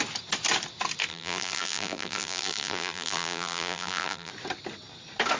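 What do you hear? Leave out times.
Small hand saw cutting across a green bamboo stem with quick back-and-forth strokes. A few scattered strokes come first.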